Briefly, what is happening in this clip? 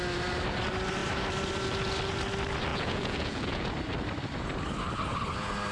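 Rotax two-stroke kart engine heard onboard at full throttle.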